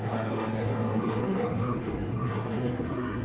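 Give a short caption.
ATR 72-500 twin turboprop (Pratt & Whitney PW127 engines) climbing out after takeoff and passing overhead.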